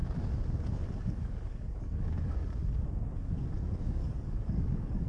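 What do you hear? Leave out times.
Wind buffeting the camera microphone as the skier moves downhill: a loud, steady, low rumble.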